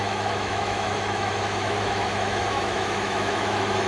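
SAME Laser 150 tractor's diesel engine running steadily under load while it works the field, a constant low hum over an even hiss.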